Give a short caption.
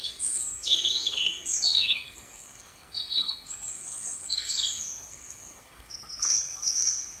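Several small songbirds singing and calling at once: overlapping bouts of quick chirps and trilled phrases, with short pauses between bouts.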